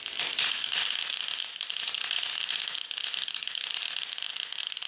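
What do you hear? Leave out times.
MIG welder arc crackling steadily as a bead is laid with the heat turned up and a long wire stick-out.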